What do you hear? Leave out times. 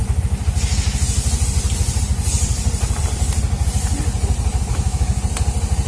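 Bajaj BS6 petrol-CNG auto rickshaw's single-cylinder four-stroke engine idling steadily.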